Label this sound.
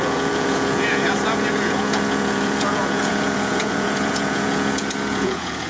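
off-road vehicle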